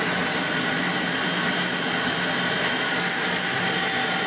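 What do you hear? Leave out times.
Cockpit noise inside a two-seat Eurofighter Typhoon in flight: a steady loud rush of jet engine and airflow noise.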